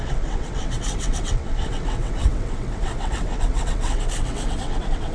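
Stylus nib scratching across a drawing tablet in quick, repeated shading strokes, coming in short flurries.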